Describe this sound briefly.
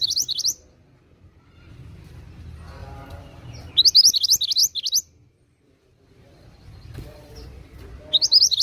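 Female mantenan gunung (a minivet) calling.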